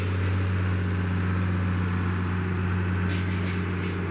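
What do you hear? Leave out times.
A machine running with a steady low hum, holding the same pitch throughout.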